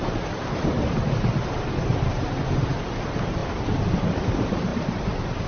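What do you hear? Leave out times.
Steady rain hissing, with low rolling thunder that swells and fades several times.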